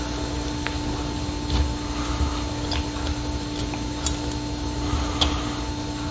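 A few faint, light clicks about a second apart from small carburetor parts being handled as the float and its pin are fitted, over a steady hum.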